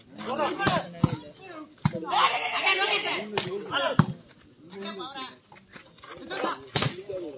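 Volleyball rally: sharp slaps of hands striking the ball about half a dozen times, amid players' shouts and calls.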